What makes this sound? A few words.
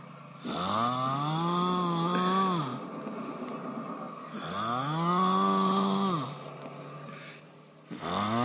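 snoring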